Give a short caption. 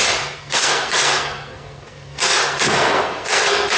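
Cordless drill/driver driving a screw down through an MDF fence into the sled base. It starts with a few short bursts.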